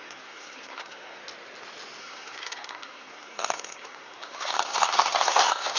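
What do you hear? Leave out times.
Hard plastic minnow lures with treble hooks clicking against each other and a plastic tackle box as a hand rummages through them: a few scattered clicks.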